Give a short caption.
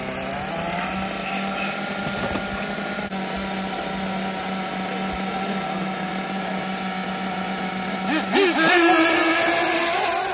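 Several 1/8-scale RC buggies racing, their motors revving up and down in pitch.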